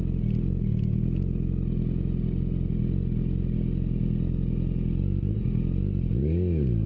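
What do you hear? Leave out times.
Yamaha YZF-R1's inline-four engine running at a steady low speed.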